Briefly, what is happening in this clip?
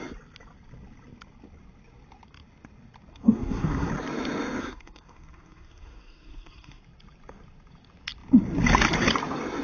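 Scuba diver's exhaled breath bubbling out of the regulator.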